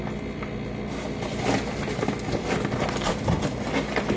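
Kitchen handling sounds of baking ingredients and utensils: scattered light clicks and rustles from about one and a half seconds in, with a dull knock about three and a half seconds in, over a steady low hum.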